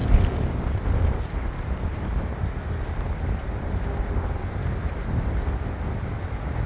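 Wind rumbling on the microphone over a steady outdoor background hiss, a little stronger in the first half second.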